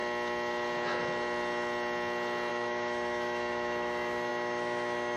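Steady electrical mains hum, a buzzy tone with many overtones at an even, low level.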